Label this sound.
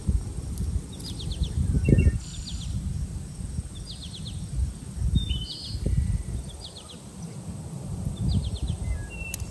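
bird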